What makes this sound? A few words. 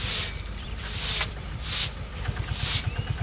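broom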